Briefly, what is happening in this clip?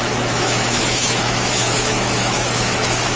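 Plastic tinsel garland on a wire wreath ring rustling and crinkling in uneven swells as it is turned and fluffed by hand, over a low steady hum.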